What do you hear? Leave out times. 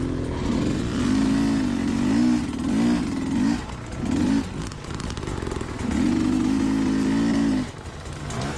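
Dirt bike engine running and revving up and down again and again with the throttle, with a few short drops where the throttle closes.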